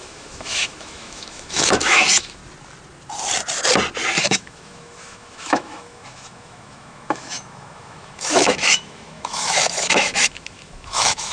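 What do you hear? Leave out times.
Knife cutting bell peppers on a wooden cutting board: short runs of quick knocks of the blade on the board, with pauses between them.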